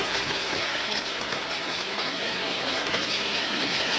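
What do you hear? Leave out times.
Model railway locomotive, a model of BR Britannia Class No. 70013 'Oliver Cromwell', running along the layout track: a steady whirring hiss of motor and wheels with faint ticking over the rail joints.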